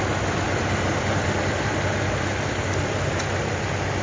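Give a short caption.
2019 Ford F-150 Raptor's 3.5-litre twin-turbo EcoBoost V6 idling steadily as it warms up after a cold start, with a constant low hum.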